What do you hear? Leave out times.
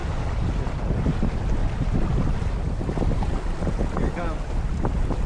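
Wind buffeting the microphone over the rush of water along a sailboat's hull under way.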